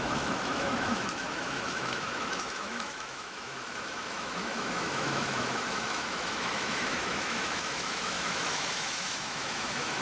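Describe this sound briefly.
Heavy rain pouring steadily onto a flooded street.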